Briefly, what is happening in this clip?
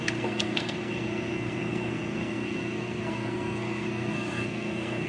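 Steady electrical machine hum in a metal shop, holding several constant tones.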